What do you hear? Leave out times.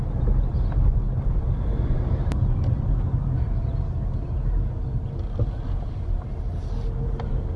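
Car driving slowly along a street, heard from inside the cabin: a steady low rumble of engine and tyres on the road, with a few sharp clicks or knocks along the way.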